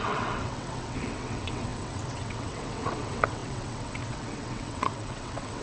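Squirrel gnawing sunflower seeds out of a sunflower head: a few sharp clicks of shells cracking, spaced a second or more apart, over a faint steady background hiss.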